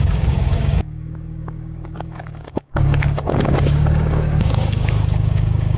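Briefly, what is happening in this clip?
A car tyre rolling slowly onto objects on asphalt and crushing them, in a string of short clips that cut abruptly one to the next. Crunching and sharp cracks, among them a large eggshell breaking under the tread, sound over the low rumble of the car.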